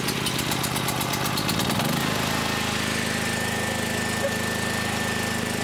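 Resanta BG 11000 E petrol generator's engine running on its first start, just after being started with the key. About two seconds in the note settles into steadier, even running, and a faint high whine comes in.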